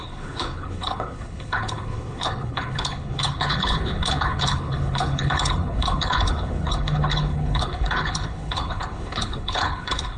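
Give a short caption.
Shop press being worked to bring its ram down on a bearing installer tool, pressing a needle bearing into a Harley 5-speed transmission drive gear.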